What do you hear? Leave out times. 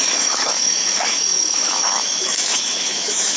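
Footsteps rustling through long grass, over a steady high-pitched insect drone.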